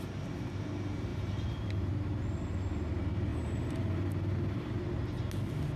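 A steady low rumble that swells in the middle and eases off, with one sharp click about five and a half seconds in.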